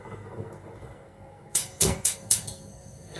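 Four or five sharp knocks and clatters of cookware being handled at a gas stove, coming in quick succession a little past halfway.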